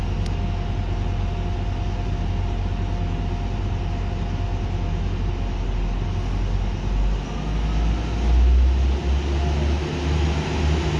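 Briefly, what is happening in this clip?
Transport for Wales Class 175 diesel multiple unit coming along the platform, its underfloor diesel engines running with a deep throb.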